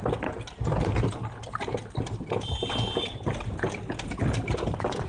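Horse-drawn cart rolling along a paved road: irregular knocks and rattles of the cart and the horse's hooves over a low rumble.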